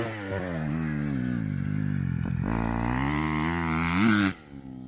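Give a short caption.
Suzuki motocross bike engine revving hard as it is ridden around the track, its pitch rising and falling over and over as the rider works the throttle.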